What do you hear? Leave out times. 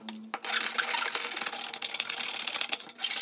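Hand tools working PVC pipe: a utility knife scoring the plastic, with scattered clicks and taps as the pieces are handled.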